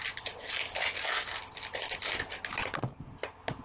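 Plastic wrapper of a baseball card pack crinkling as it is torn open and handled, stopping about three seconds in, followed by a couple of light clicks.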